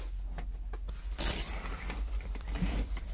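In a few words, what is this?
fabric handling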